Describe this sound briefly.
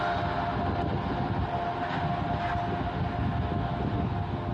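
Commuter train running along the tracks, with a steady high whine over a low rumble.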